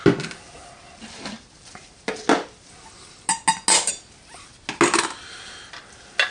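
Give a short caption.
Clinks and knocks of kitchenware being handled around a glass mason jar: a stainless steel funnel lifted off and things set down on the table. About ten separate sharp knocks, spaced with short gaps.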